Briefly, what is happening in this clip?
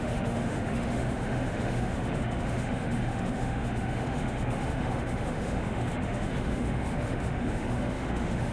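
Taiwan High Speed Rail 700T trainset heard from inside a passenger car while running at speed through a tunnel: a loud, steady rumble of wheels and running gear, with a faint whine that drifts in pitch above it.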